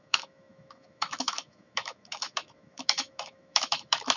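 Typing on a computer keyboard: irregular bursts of quick keystrokes with short pauses between them.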